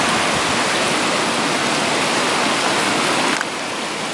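Steady rushing of floodwater running through a concrete drainage channel after a flash flood. It becomes a little quieter about three and a half seconds in.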